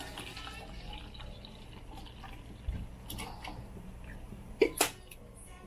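Coffee poured from a coffee pot into a paper cup, a faint steady trickle as the cup fills. A few light clicks partway through, then a couple of sharp knocks about four and a half seconds in and another right at the end.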